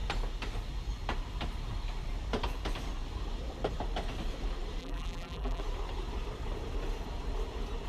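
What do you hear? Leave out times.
Narrow-gauge Alishan Forest Railway train running behind a DL-41 diesel locomotive: a steady low rumble.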